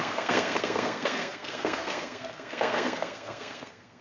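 Trading-card packaging being handled: rustling and crackling with a few sharp cracks, stopping about four seconds in.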